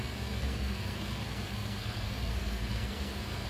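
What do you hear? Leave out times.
A motor running steadily: a constant hum over a low rumble that rises and falls.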